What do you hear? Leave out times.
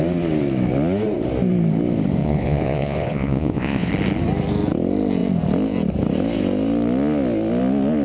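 Onboard sound of a 250 motocross bike's engine under racing throttle. The revs climb and drop over and over as the rider accelerates, shifts and rolls off around the track.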